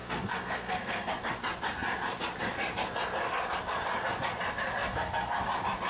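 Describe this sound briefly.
Steam locomotive working hard with a passenger train.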